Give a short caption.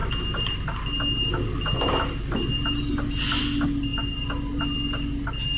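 Truck reversing alarm beeping steadily at an even rate over the low hum of the running engine, as the truck backs up to the loading dock.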